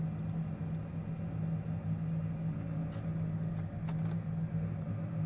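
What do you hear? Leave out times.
John Deere tractor's diesel engine running steadily under the load of plowing snow, heard from inside the closed cab.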